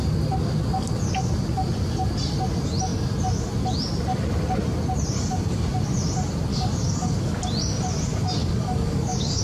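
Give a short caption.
Birds chirping over and over in short, high, falling notes, over a steady high insect-like whine, a regular low pulsing note and a low rumble.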